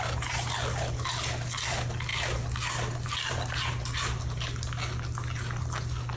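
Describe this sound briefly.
A dog crunching and chewing a coconut roll.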